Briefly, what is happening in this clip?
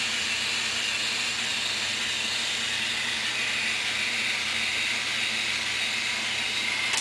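Instyler rotating hot iron running as a section of hair is drawn through its spinning barrel and brush.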